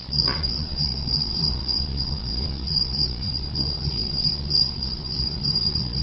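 A faint, steady high-pitched chirring that wavers in strength, over a low rumble.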